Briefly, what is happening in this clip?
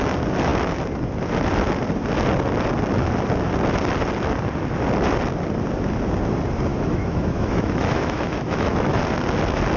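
A snowmobile running at speed, its engine and track drone buried under heavy wind buffeting on the microphone.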